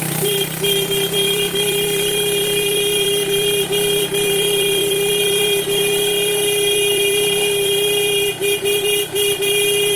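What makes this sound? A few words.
car horn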